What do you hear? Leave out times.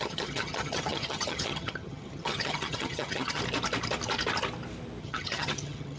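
Glass jar of homemade vinaigrette (olive oil, cider vinegar, Dijon mustard) shaken hard with its screw lid on to mix it: rapid sloshing in two long bouts.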